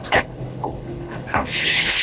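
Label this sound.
knife sharpener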